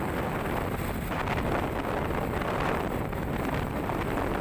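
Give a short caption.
Wind buffeting the microphone over the steady rumble of a moving truck, heard from its open cargo bed.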